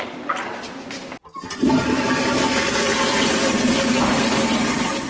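Toilet flushing: a loud rush of water begins about one and a half seconds in and fades away near the end. Before it comes a shorter, quieter stretch of noise that breaks off sharply.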